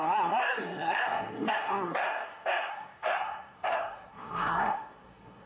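Fila Brasileiro puppies barking and growling in play: a drawn-out, wavering growly bark, then a run of about six short, sharp barks roughly half a second apart, stopping about four and a half seconds in.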